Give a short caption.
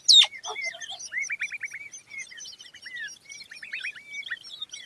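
Shrike nestlings begging in the nest.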